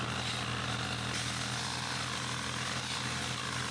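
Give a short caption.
A motorised pole-mounted olive harvester running steadily: a constant motor hum under the rustling and rattling of its head beating through olive branches.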